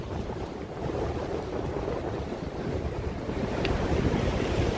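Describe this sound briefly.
Ocean surf breaking on rocks and washing up a sandy shore, a steady rushing that swells louder as each big wave breaks.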